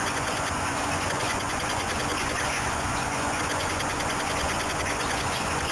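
Window air conditioner running: a steady mechanical hum with a low drone and a fine, fast rattle on top.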